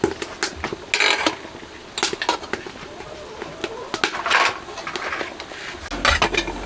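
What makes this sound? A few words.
utensils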